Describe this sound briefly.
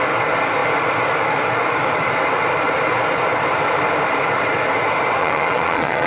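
MSR XGK EX pressurised liquid-fuel stove burning at full output with its standard burner cap and no noise damper: a steady, noisy roar of the burner flame that holds even throughout.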